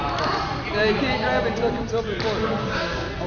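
A basketball being dribbled on a hardwood gym floor, with a strong bounce right at the start, under steady chatter of voices in the gym.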